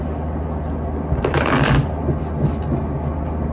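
A deck of tarot cards shuffled in one quick burst about one and a half seconds in, lasting about half a second.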